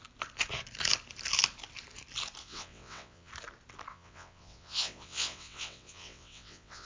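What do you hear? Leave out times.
A dog crunching and chewing strawberry-flavoured puffed rice sticks: irregular crisp crunches coming in clusters, with short pauses between bites.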